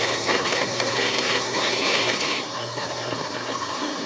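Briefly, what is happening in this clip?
Drill press running with a steady low hum as a twist drill bit cuts a hole through quarter-inch steel angle iron, drilling the hole for a tap.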